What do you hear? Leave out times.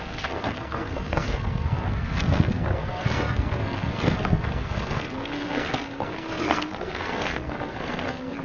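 Wind buffeting the microphone over a steady wash of outdoor noise, with splashing of feet wading through shallow water and faint distant voices.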